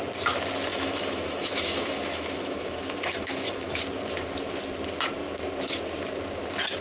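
Metal ladle stirring beef through thick coconut-milk curry paste in a stainless steel pan, with faint scrapes and clinks against the pan about once a second.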